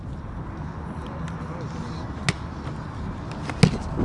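An American football punted: one sharp, loud smack of the foot striking the ball near the end, with a fainter click about a second before it.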